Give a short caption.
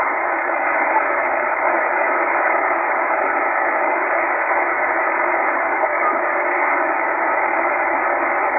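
Tecsun H-501X shortwave receiver in upper-sideband mode being tuned through the 12 MHz utility band: steady static hiss from its speaker, thin and band-limited by the sideband filter.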